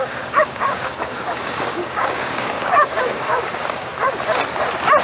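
Hunting bay dogs barking in a rapid, steady string of short barks, several a second: the dogs are baying quarry they have cornered.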